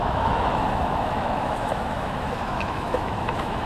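Steady low outdoor rumble of wind and distant background noise, with a few faint light ticks near the end as wood mulch is tipped from a plastic scoop around the base of a shrub.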